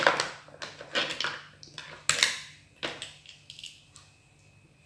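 Mussel shells clattering and scraping against each other as a hand rummages through them in a plastic bowl. It comes as a run of crackly bursts that die away about four seconds in.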